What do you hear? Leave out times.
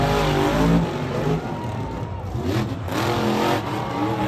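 Monster truck's V8 engine revving hard, the pitch rising and falling several times as the driver works the throttle while the truck rears up and tips over.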